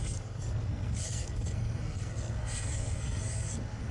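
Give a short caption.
A small electric RC rock crawler driving up rock.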